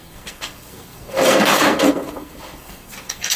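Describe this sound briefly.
Metal hand tools and small steel parts clinking and clattering as they are picked up and set down on a workbench, a few knocks ringing briefly.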